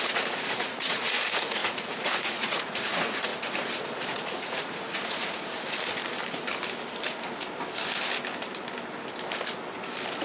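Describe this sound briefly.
Newspaper rustling and crinkling in irregular, crisp bursts as rough collie puppies walk, paw and chew a towel on it.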